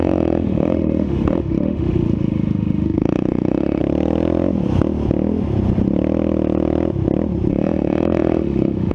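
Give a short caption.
ATV engine running and revving up and down again and again as it rides a sandy trail, with rattles and knocks from the machine jolting over bumps.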